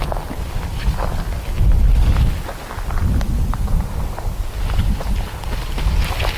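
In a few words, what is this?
wind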